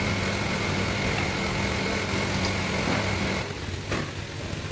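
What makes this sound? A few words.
machine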